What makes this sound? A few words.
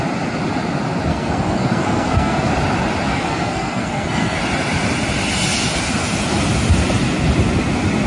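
ocean waves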